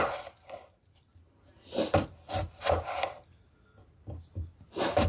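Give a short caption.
Santoku-style kitchen knife slicing a cucumber on a wooden cutting board: runs of sharp knocks as the blade cuts through and strikes the board, with pauses between runs.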